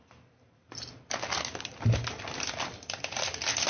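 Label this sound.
plastic packet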